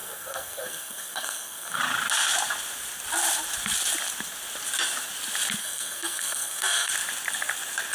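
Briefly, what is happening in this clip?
Dry bamboo stems and leaves crackling and snapping as a cut bamboo culm hung up in the grove is pushed and pulled with a pole.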